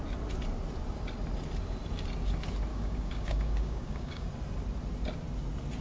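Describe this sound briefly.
Gray squirrel gnawing and tearing at a cardboard box.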